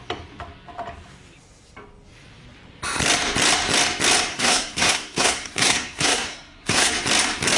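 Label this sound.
impact wrench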